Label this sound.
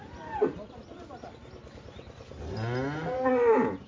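cow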